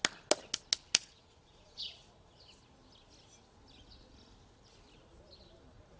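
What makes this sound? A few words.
rooster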